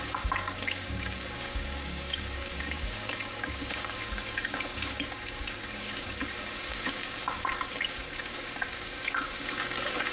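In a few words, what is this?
frying food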